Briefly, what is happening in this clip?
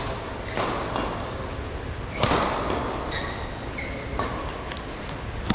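Badminton rackets striking the shuttlecock in a doubles rally.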